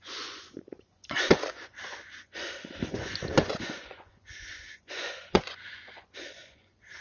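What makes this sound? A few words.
breathing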